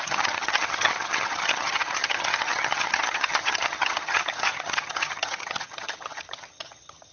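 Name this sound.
crowd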